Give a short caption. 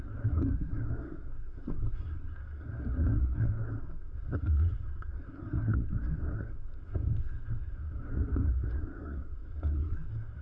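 Single racing scull being rowed at a steady, easy rate.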